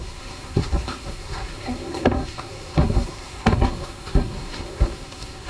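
Metal fork tines pressing through the edge of a puff-pastry pie lid onto a wooden chopping board, crimping it shut: a sharp tap on the wood about every two-thirds of a second, nine or so in all.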